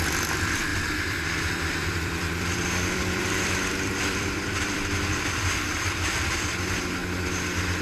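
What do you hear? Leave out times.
Motorcycle engine running at road speed under heavy wind rumble on the microphone, the engine note shifting in pitch a few times as the throttle and gears change.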